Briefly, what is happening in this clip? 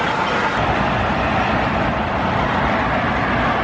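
Boeing 777-300ER's GE90 turbofan engines running at taxi power: a steady, even engine noise with a faint whine.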